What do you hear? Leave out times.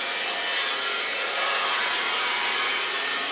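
Power tool working stainless steel: a scraping noise with a motor pitch that wavers under load.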